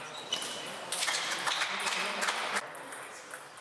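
Table tennis ball clicks with short ringing pings in a hall. About a second in comes a burst of clapping lasting about a second and a half, as a point is won.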